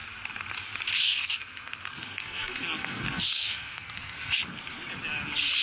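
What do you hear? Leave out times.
Bicycle riding on wet asphalt: tyres hissing and crackling through surface water, with wind buffeting the camera microphone.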